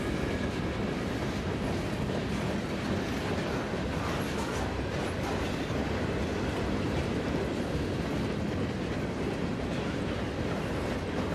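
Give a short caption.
Freight train cars rolling past close by: steel wheels running on the rails in a steady, unbroken noise.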